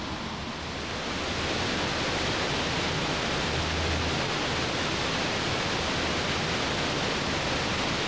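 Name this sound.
river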